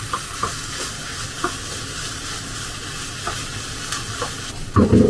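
Fried rice with octopus sizzling in a pan as it is stir-fried: a steady sizzle with light clicks and scrapes of a wooden spatula against the pan. A brief, louder thump comes near the end.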